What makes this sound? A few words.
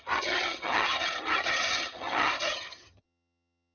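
anteater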